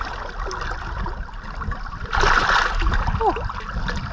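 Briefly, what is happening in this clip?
River current flowing and lapping close around the wading angler.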